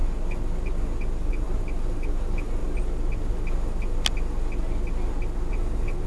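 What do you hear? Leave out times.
Dashcam in-cabin audio of a car standing in traffic.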